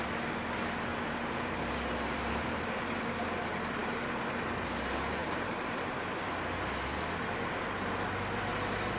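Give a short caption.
Root-vegetable conveyor and grading line running with a steady mechanical din and low hum as roots drop off a belt into a wooden pallox bin.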